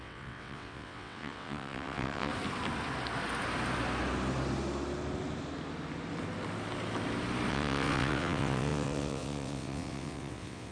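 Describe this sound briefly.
A passenger train runs past over the level crossing, its wheels clattering on the rails, with steady high ringing tones.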